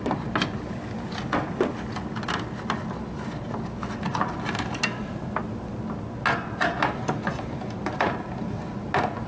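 Light clicks and ticks of a hand screwdriver turning small screws out of a plastic candy-wheel plate, with a few sharper clicks about two-thirds of the way through.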